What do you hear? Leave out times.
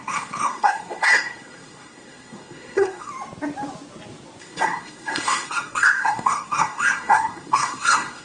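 Young Sprocker spaniel puppies crying: many short, high-pitched squeaks one after another.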